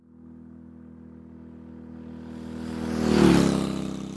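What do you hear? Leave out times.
A vehicle engine passing by.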